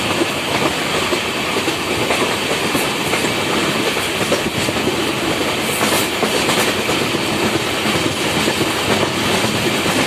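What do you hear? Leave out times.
Passenger express train running at speed, heard from an open coach doorway: a steady rumble and rush of the wheels on the track.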